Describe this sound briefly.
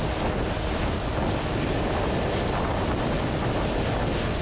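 Constant wind rumble on the microphone.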